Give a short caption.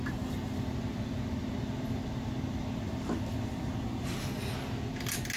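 Litex Whitestar ceiling fan running with a steady low motor hum.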